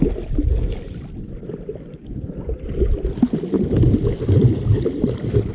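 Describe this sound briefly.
Rumbling wind and river-water noise on a GoPro's poor built-in microphone, with irregular low thumps.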